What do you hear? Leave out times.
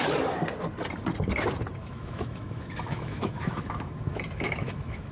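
Lug nuts clinking and scraping against the wheel studs and rim as they are threaded on by hand, in scattered light metal clicks.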